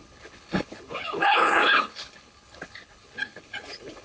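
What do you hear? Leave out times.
Puppies playing.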